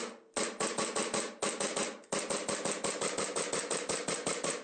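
KWA TT-33 Tokarev gas blowback airsoft pistol firing in rapid semi-auto: a fast, even string of sharp shots, each with the slide cycling, about six a second.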